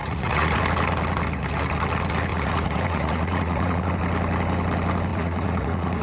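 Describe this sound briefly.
Ford 302 small-block V8 idling cold through its exhaust with an uneven, pulsing lope.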